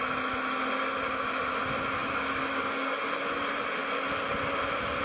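Scale RC Liebherr 970 hydraulic excavator's electric pump and motors running with a steady whine and hum as the machine swings its upper body and boom.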